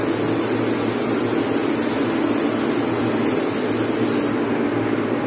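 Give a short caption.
Compressed-air spray gun hissing steadily as it sprays paint onto a motorcycle petrol tank, over a constant low machine hum.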